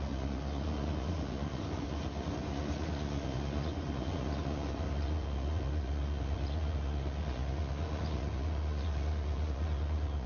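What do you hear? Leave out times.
Norfolk Southern freight train of autorack cars rolling past close by just behind its diesel locomotives: a steady, heavy low rumble of engines and wheels on rail.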